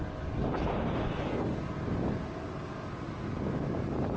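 Wind buffeting the microphone over a steady low rumble, with a louder gust about a second in.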